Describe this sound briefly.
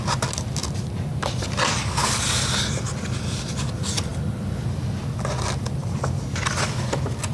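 Pages of a hardcover picture book being handled and turned: scattered short paper rustles and light taps.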